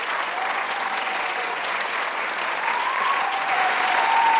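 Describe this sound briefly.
Audience applauding steadily, with short cheers rising above the clapping several times.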